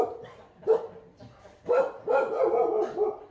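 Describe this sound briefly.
Dog barking in quick runs of several barks.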